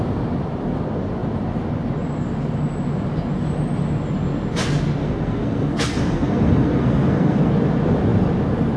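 Steady low rumble of traffic, broken near the middle by two short, sharp hisses about a second apart, like a large vehicle's air brakes; the rumble swells slightly afterwards.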